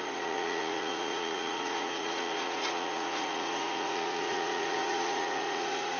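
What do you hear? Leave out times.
Steady mechanical hum of a crane's motor at a constant pitch as it lowers a heavy bulk bag hanging from its hook.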